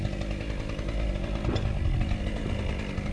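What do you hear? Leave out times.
Chainsaw running during tree cutting.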